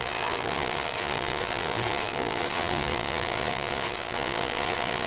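Electric winch motor running steadily with a high whir, drawing the side wing into its quick coupling.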